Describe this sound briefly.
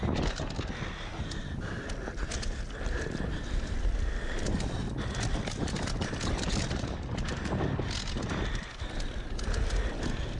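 Downhill mountain bike ridden fast over a dirt trail: wind buffeting the microphone and the tyres on dirt run throughout, with frequent rattling knocks as the bike hits roots and bumps.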